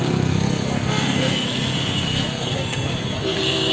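Road traffic: a motor vehicle engine running with a steady low hum that fades about halfway through, over continuous street noise.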